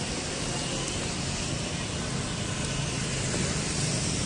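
Steady road traffic noise from cars and motorbikes going by on a wide city street.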